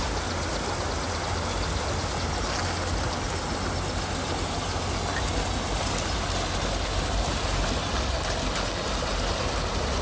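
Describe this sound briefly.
Steady outdoor rushing noise with a low rumble of wind on the microphone.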